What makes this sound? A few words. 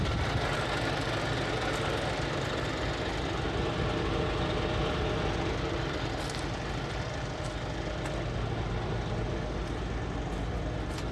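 truck engine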